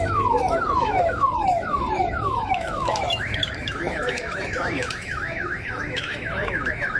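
Car alarm sounding: a string of falling whoops, about two a second, that switches about three and a half seconds in to a fast up-and-down warble.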